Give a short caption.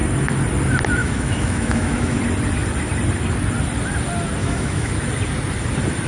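Outdoor ambience: a steady low rumble.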